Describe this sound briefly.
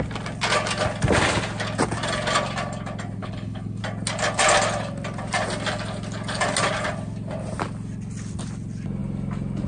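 Aluminium extension ladder being moved and set against a wall: irregular clanks and rattles of its metal rails and rungs.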